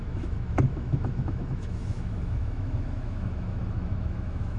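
Gear lever of a five-speed manual gearbox shifted, with one sharp click about a second in and a few softer clicks after it, over a steady low hum.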